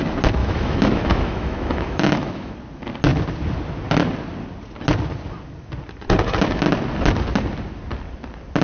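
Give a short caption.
Fireworks display: a dense, irregular run of sharp bangs with rumbling reverberation between them.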